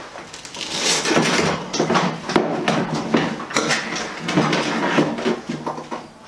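Air-cooled motorcycle engine being turned over by hand on a wooden workbench: repeated knocks, clunks and scrapes of the metal casing against the bench top, dying down near the end.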